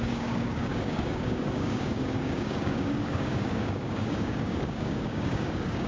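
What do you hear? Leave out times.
Inside the cabin of a Porsche lapping a race track: a steady engine drone under heavy wind and road noise.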